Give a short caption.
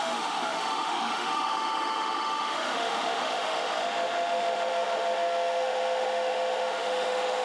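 Electro-acoustic sound sculpture built from a yellow rubber tube on PVC pipe, its tube pinched by small servo-driven arms, sounding a loud, sustained buzzing drone of many steady tones.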